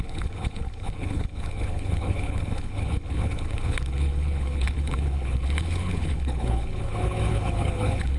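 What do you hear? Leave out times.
Arctic Cat Prowler 1000 UTV's V-twin engine running under way, heard from inside the open cab.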